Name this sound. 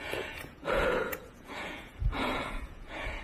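breathing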